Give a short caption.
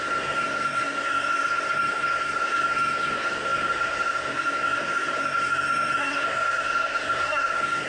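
Handheld craft heat tool blowing steadily, a rushing air sound with a constant high motor whine, as it dries ink on a card.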